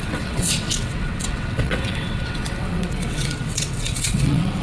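A knife cutting into firm amla (Indian gooseberry) fruit held in the hand, making a handful of short, crisp cutting clicks at uneven intervals over a steady low hum.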